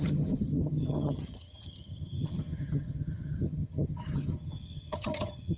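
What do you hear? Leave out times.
Rotting wooden boards being moved about on soil: scraping and rustling with a few sharp wooden knocks, the loudest a quick pair late on, over rumbling handling noise on the microphone.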